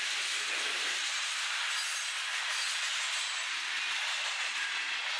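Freight train cars (covered hoppers and tank cars) rolling past: a steady noise of steel wheels running on the rails, briefly louder about half a second in.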